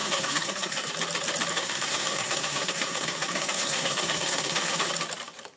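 Electric sewing machine running steadily, stitching the folded hem of a sheer curtain panel, then slowing and stopping near the end.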